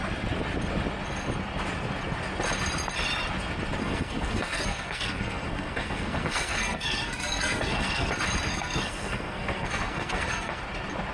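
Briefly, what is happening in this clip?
Pakistan Railways Millat Express passenger coach rolling along a station platform, heard from the coach's window: steady wheel-on-rail running noise with rattling and clicks of the wheels over the rail joints.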